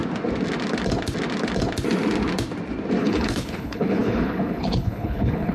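Aerial fireworks display: a continuous crackle of bursts with sharp bangs scattered through it, one of the sharpest near the end.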